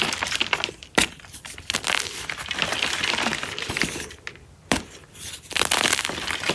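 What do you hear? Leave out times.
Blocks of gym chalk snapped and crushed by hand.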